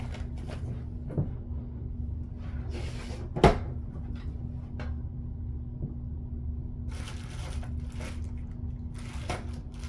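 Paper and craft materials handled and shuffled on a tabletop, in several short rustling bursts, with one sharp knock about three and a half seconds in. A faint steady hum runs underneath.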